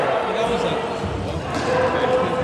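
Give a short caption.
A basketball bouncing on a gym floor as it is dribbled, over players' and spectators' voices calling out, echoing in the large gym.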